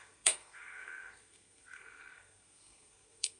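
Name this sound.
crow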